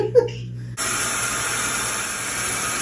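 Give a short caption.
Shower running.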